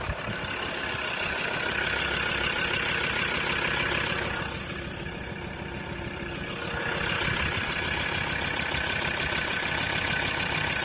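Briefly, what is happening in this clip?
2014 Ford Ranger's Duratorq TDCi turbo-diesel engine running steadily at idle.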